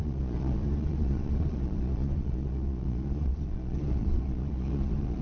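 Boeing 757-200 cabin noise on final approach, heard from a seat over the wing: a steady low rumble of engines and airflow past the extended flaps.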